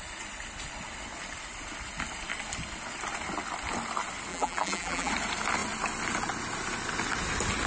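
Tata Nexon SUV rolling slowly over a stony causeway and passing close by, tyres crunching and popping on gravel and loose stones. Its low engine rumble grows louder over the last couple of seconds as it goes by, over a steady high hiss.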